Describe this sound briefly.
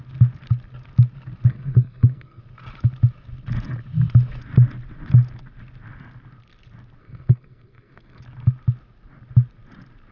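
Skiing through deep powder heard from a camera worn by the skier.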